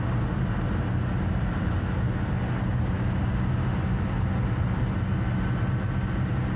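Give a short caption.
Ashok Leyland truck's diesel engine running steadily at cruising speed, heard from the moving vehicle as a constant low drone mixed with road and wind noise.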